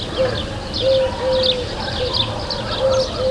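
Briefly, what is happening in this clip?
Morning birdsong: many small birds chirping quickly and high throughout.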